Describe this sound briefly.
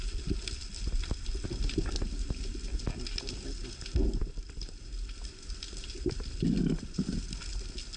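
Underwater ambience around a freediver on a rocky reef.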